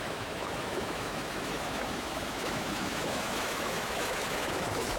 Shimen, New Taipei City - The sound of the waves
桃園縣 (Taoyuan County), 中華民國, 25 June 2012, 15:33